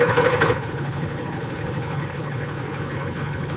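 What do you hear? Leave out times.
A few sharp handling knocks.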